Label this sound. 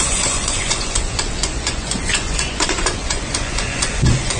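clicks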